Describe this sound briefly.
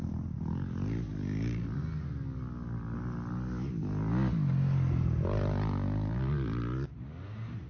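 Dirt bike engines revving as the bikes ride around and past, the pitch climbing and dropping over and over.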